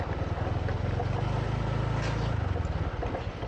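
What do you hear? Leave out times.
Small motor vehicle engine, likely a motorbike, running at changing speed with its pitch stepping up and down.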